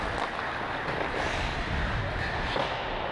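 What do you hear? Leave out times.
Ice skate blades scraping and gliding on rink ice close to the microphone, with scattered sharp clacks from hockey sticks and the puck.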